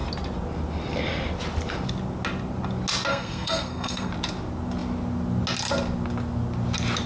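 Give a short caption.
Metal clinks and clicks in scattered clusters as the exhaust header pipe and its flange are fitted by hand onto the exhaust-port studs of a 1981 Honda Goldwing GL1100 and the flange nuts are started.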